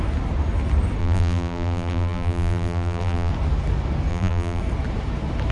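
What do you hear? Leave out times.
Outdoor ambience made up of a steady low rumble.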